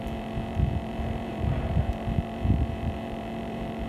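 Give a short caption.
Steady electrical hum with several fixed tones, broken by scattered dull low thumps and knocks.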